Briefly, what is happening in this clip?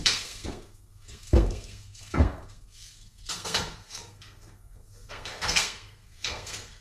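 Irregular knocks, taps and scrapes from handling a wooden trim board and a tape measure at a miter saw.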